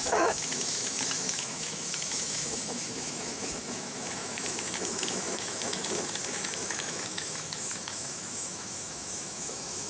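Aerosol spray-paint can hissing steadily in one long, unbroken spray.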